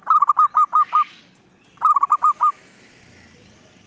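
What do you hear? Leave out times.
Zebra dove (perkutut) cooing: four bursts of five or six quick, clipped coo notes, the first three close together and the last after a longer pause.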